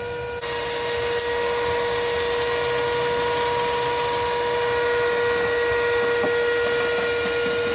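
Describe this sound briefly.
Metal spatula scraping and stirring minced pork in a steel wok.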